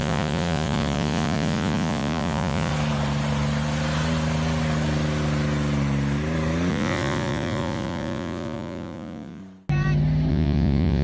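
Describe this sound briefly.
Diesel pickup truck engines running at high revs under load across several short cuts, with wheel spin; the longest stretch is one engine holding high revs.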